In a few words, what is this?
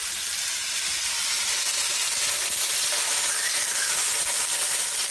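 frying food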